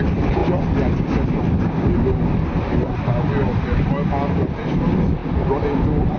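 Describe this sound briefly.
A man talking over a loud, steady low rumble with a constant hum under it, unbroken throughout.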